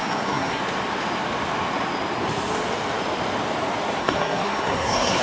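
Steady city street traffic noise, an even rumble with no distinct event, and a few faint high chirps about five seconds in.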